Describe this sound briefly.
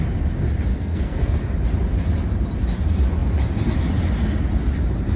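Union Pacific diesel freight locomotive's multi-note air horn sounding at a road crossing.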